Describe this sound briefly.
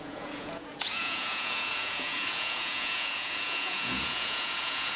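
Cordless drill fitted with a mixing paddle, stirring a steel bowl of bungeoppang batter.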